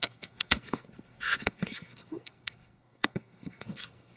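Irregular sharp clicks of a computer mouse, with a short rustle about one and a half seconds in.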